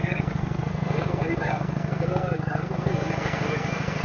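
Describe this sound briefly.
A small engine idling steadily, a low, even throb.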